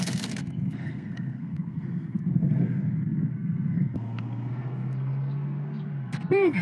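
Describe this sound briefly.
Wind rumbling over a handheld phone's microphone while riding a bicycle on a road.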